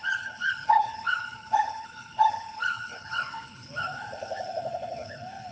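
Gibbon calling: a run of short hooting notes about two a second, each rising and then dropping in pitch, leading about three and a half seconds in into a longer note with a quick wavering trill that settles into a steady hoot. A thin, steady high whine runs behind.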